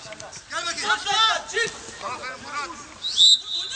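Men's voices calling out on a football pitch, then near the end a short, high referee's whistle blast, the loudest sound here, as a player goes down.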